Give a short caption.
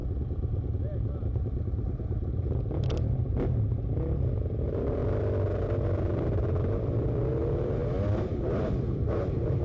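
Supermoto motorcycle engines idling close by, a loud steady low thrum.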